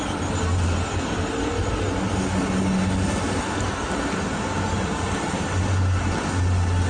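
Tram 2000 trams running past on street track, a steady rumble of city traffic noise with a low hum that comes and goes.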